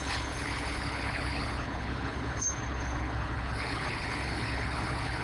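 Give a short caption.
Shimabara Railway 2500-series diesel railcar standing at the platform with its engine idling, a steady low rumble.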